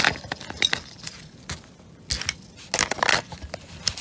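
AA batteries being pushed into a toy's plastic battery compartment: a few sharp clicks and knocks of battery on plastic, a group near the start and a louder group about three seconds in, with faint handling rustle between.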